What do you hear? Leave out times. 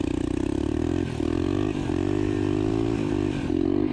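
Turbocharged pit bike's single-cylinder engine running hard under acceleration, its pitch climbing again and again and dropping at each gear change.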